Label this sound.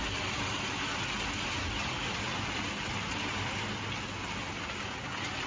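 rain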